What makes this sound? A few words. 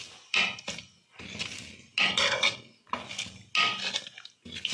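stirring spoon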